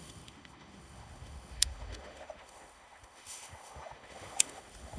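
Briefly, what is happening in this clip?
Low wind rumble on the microphone over moving river water.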